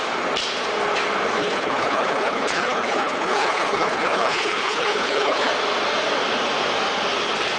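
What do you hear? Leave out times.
Automatic powder bagging machine running: a loud, steady mechanical clatter and hiss from the bag-handling and filling line.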